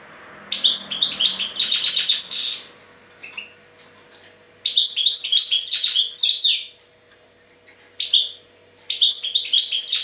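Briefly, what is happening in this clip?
European goldfinch singing.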